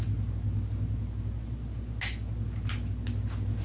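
A click-type torque wrench on a small-block Chevy connecting-rod bolt gives one sharp click about two seconds in: the bolt has reached its set torque of 30 ft-lb, the second of three steps toward 45. A few fainter ticks of metal follow, over a low steady hum.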